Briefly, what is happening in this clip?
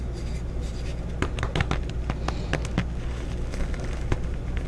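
Hands crushing and digging through powdered gym chalk and reformed chalk chunks: soft crumbling and gritty crunches.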